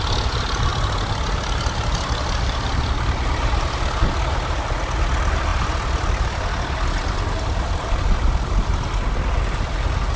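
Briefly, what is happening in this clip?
Tractor engines running as a line of tractors drives past, one after another, a steady low rumble throughout.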